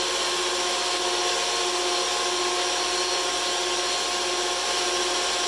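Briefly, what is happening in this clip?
DeWalt benchtop thickness planer running with a steady high motor whine.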